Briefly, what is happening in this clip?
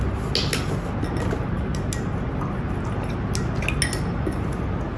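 Magenta paint being squeezed from a small plastic paint tube onto a palette: a few sharp clicks and soft squishes from the tube and its cap.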